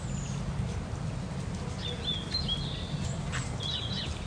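Small birds chirping in short bursts, about two seconds in and again near the end, over a steady low rumble.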